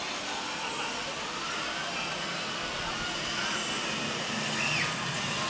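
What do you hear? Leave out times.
Indistinct chatter of a crowd of adults and children, no single voice clear, over a steady rushing noise.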